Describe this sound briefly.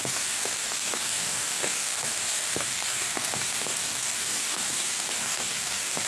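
Steady rain falling on puddled water, grass and leaves: a constant hiss with many close, sharp drop impacts scattered through it.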